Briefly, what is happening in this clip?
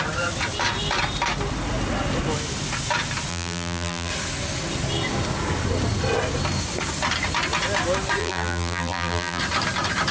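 Omelette masala sizzling in a steel wok over a gas flame, with a metal spatula rapidly clanking and scraping against the pan.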